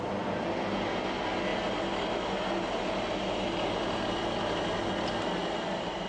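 Pillar drill press's electric motor and belt drive running steadily at top speed: a continuous mechanical hum with hiss, started just before by its relay switch.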